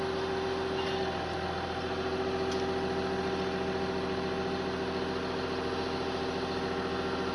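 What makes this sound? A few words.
material handler engine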